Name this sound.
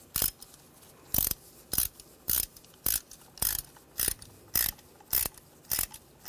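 ratchet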